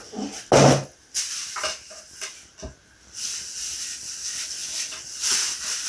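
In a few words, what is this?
bubble wrap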